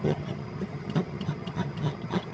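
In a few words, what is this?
colored pencil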